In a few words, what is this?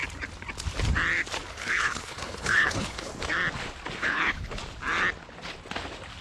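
duck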